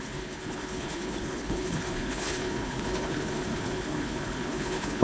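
A pen writing on a sheet of squared paper: a soft, continuous scratching of pen strokes, with a few small clicks about four and a half seconds in.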